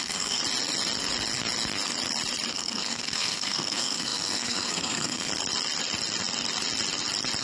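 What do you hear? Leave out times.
MIG welding arc crackling and hissing steadily as a robot-held torch lays a continuous seam on steel, with sparks of spatter.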